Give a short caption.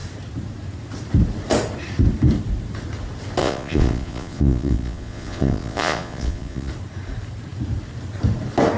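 Irregular thuds of bare feet on a wooden floor and a few sharper smacks of kicks landing on a hand-held kick pad.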